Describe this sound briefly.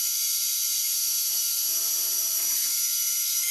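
Benchtop milling machine running with a drill bit in the spindle, drilling a hole in aluminium extrusion: a steady motor and gear whine.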